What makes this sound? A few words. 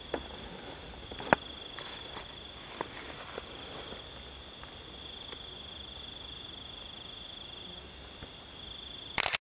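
cricket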